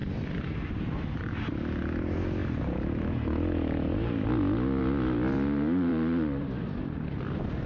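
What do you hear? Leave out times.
450 four-stroke motocross bike engine heard from on board as it is ridden hard on a dirt track, revving up and down with the throttle.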